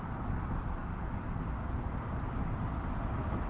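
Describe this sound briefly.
Road traffic: a car passing close by.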